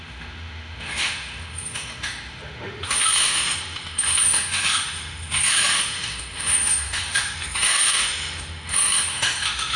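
Steel lifting chains hung from a barbell clinking and rattling as the links pile onto the floor and lift off again during bench press reps, a burst with each rep about every two seconds.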